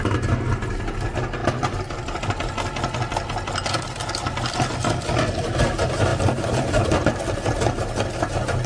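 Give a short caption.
Electric meat grinder running with a steady low motor hum while it crushes hard lollipops, the candy cracking and crunching densely throughout.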